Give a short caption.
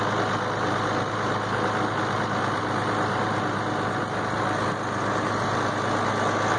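International Harvester tractor engine running steadily under way, heard from the seat just behind its upright exhaust stack, with an even, unchanging note.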